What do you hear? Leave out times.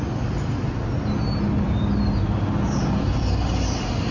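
Small songbirds twittering in the trees.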